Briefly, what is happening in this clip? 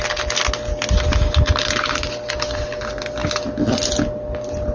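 Paper rustling and crinkling as a 15 cm origami sheet is folded and creased by hand, in short irregular crackles. A faint steady hum runs underneath.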